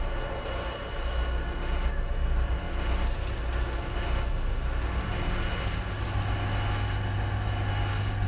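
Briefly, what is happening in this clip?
Ambient sound-art score: a dense drone of many sustained tones over a wash of noise.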